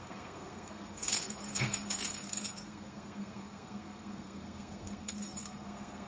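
Small metal tags on a dachshund's collar jingling as the dog moves, in a loud burst about a second in and a fainter one around four and a half seconds in. A low steady hum lies underneath.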